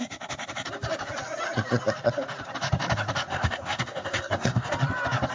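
A person making rapid, breathy panting sounds without words for several seconds.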